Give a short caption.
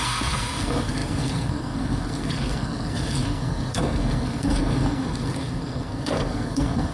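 A metal skimmer knocks against the side of a stainless steel pot as cabbage is stirred and turned in boiling water: about ten sharp, irregular clinks.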